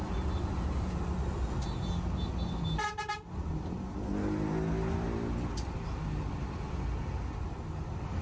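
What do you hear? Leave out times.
Intercity bus's diesel engine running under way, with steady engine and road drone in the cabin.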